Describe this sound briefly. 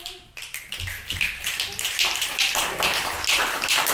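A small audience applauding, with individual claps standing out.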